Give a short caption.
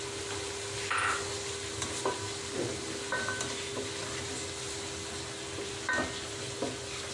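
A spatula stirring yogurt into tomato purée in an aluminium pot, scraping and knocking against the pot's side several times, with a brief ring from the pot.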